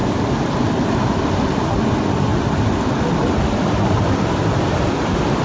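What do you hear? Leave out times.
Small waterfall cascades: water rushing and splashing steadily over rock steps into a pool.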